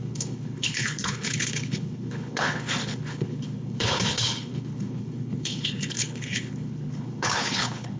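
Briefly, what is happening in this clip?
Raw eggs being cracked one after another.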